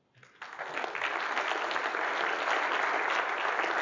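Audience applauding: the clapping starts about half a second in, builds within a moment and carries on steadily.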